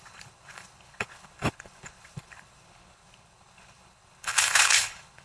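Stickerless 3x3 speedcube being turned: faint scattered clicks at first. About four and a half seconds in comes a quick burst of rapid clicking turns as the last-slot algorithm F' R U R' U' R' F R is executed.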